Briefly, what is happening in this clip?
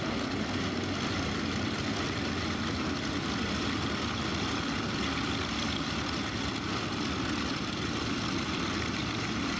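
The Martin Mars flying boat's four radial piston engines running steadily at low power as it taxis on the water: a continuous, even propeller drone.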